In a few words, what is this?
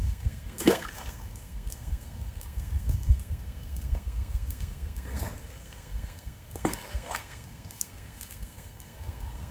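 dripping water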